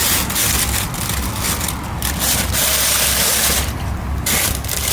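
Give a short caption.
Nylon pop-up play tunnel crinkling and rustling in repeated bursts as a Boston terrier puppy scrambles in and around it. Early on there is a single short rising squeak from a puppy.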